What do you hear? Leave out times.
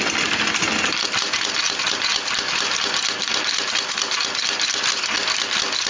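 Blacksmith's power hammer pounding red-hot steel during forge welding, in rapid repeated blows.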